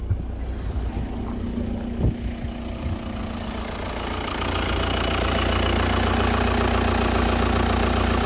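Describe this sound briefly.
Audi 2.0 TDI (BRE) four-cylinder diesel engine idling steadily at about 1000 rpm.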